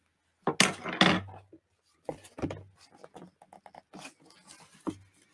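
Paper rustling and crinkling in short, irregular bursts as a stapled paper cover is tugged and worked loose from its staples by hand.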